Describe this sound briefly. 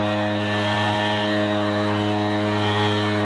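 Gas backpack leaf blower running steadily at high throttle, blowing dry leaves, with a constant engine drone that grows slightly fainter as the blower moves away.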